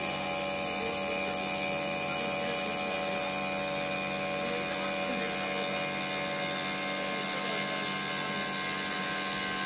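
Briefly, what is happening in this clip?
CNC stone machine's spindle running steadily, its water-cooled bit milling an oval cutout in a stone slab: a constant machine hum with several held tones over grinding noise.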